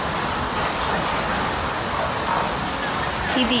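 A steady, high-pitched insect chorus drones without a break. A woman's voice comes in near the end.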